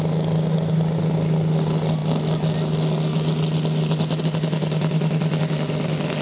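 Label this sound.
tractor engine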